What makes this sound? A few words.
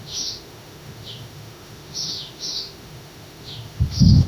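bird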